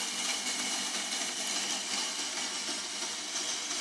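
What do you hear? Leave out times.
Proxxon MBS 240E benchtop band saw running and cutting through a metal rod, a steady, high-pitched blade noise.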